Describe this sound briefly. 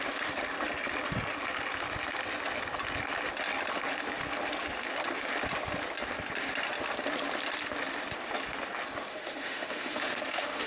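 Mountain bike rolling over a dry gravel and sand track: a steady crunching hiss from the tyres, with frequent clicks and rattles from the bike and a few dull thumps over bumps.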